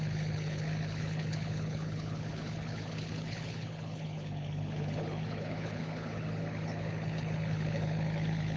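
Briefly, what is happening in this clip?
New Holland TCE 50 tractor's diesel engine running steadily while driving an Agricom flail mulcher through weeds, a loud steady drone.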